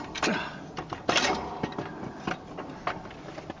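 A handful of sharp metal knocks and clicks as a tractor suspension seat is worked onto its slider bracket. The loudest knock comes about one and a half seconds in.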